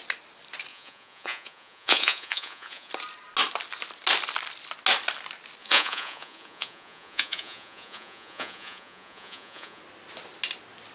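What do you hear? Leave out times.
Lump charcoal being chopped on a wooden block.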